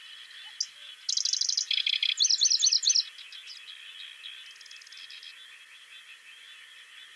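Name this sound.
songbird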